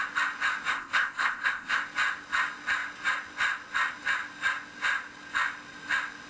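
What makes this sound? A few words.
model locomotive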